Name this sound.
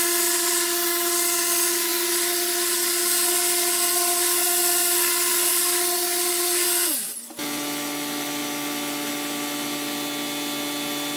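polisher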